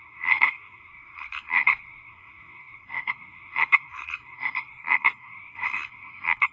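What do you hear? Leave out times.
Frogs croaking in several spliced recordings. First comes a run of repeated croaks.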